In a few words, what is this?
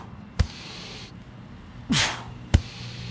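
breathing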